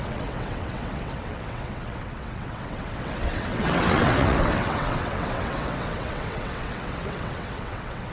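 Sea waves washing onto the shore over a steady rush of surf and wind, with one wave breaking and surging about three and a half seconds in, then slowly drawing back.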